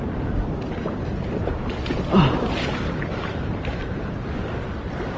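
Small waves washing onto a sandy beach, with wind on the microphone. A man's brief falling exclamation cuts in about two seconds in.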